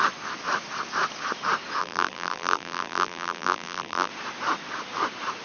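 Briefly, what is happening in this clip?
Steady hiss of rain on a tarp.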